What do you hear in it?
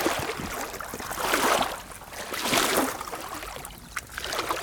Soundscapes > Nature
A recording of me wading through water knee dip.
recording, Re, ambience, flowing